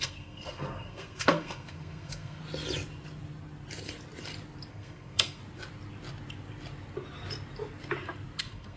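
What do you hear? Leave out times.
A metal spoon in a ceramic soup bowl, making scattered light clinks and scrapes.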